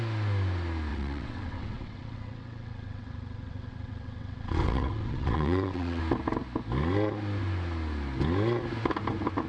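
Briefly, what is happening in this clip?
Mercedes-AMG CLA 45's 2.0-litre turbocharged four-cylinder engine, heard at its rear exhausts while stationary. The revs drop back to idle.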